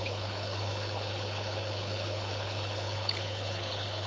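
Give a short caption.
Aquarium filter or pump running: a steady low hum under an even wash of moving water, with one small click late on.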